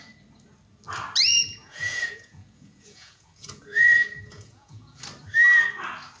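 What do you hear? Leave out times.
Caged canary calling.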